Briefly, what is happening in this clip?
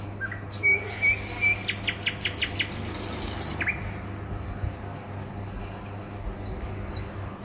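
Wild birds chirping and calling around the garden: short high chirps and several quick rapid trills.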